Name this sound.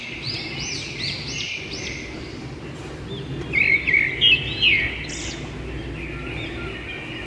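bird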